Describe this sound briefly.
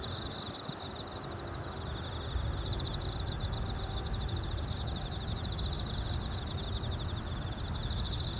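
Insects chirring in a steady, fast-pulsing high trill.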